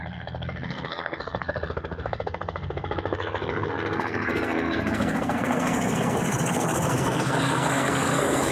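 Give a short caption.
BMP-1 (BVP) infantry fighting vehicle's diesel engine running as it drives, mixed with a low-flying helicopter's rotor.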